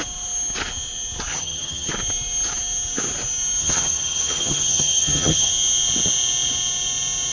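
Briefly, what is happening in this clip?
Steady high-pitched electrical whine from a solar plant's inverter and transformer cabinets.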